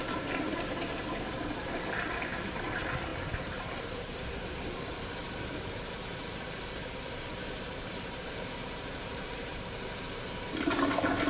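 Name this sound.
toilet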